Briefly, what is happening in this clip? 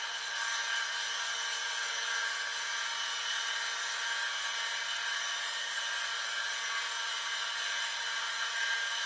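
Oil friction-test rig running: an electric motor spins a metal wheel against a metal test sample pressed on by a lever loaded with 1 kg, the contact lubricated with Eurol Sportbike 10W-40 oil at 100°C. A steady high-pitched whine over metal-on-metal scraping, unchanging throughout.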